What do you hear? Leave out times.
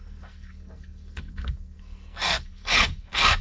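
Ridgid cordless drill driving screws into a plywood shelf in short trigger bursts.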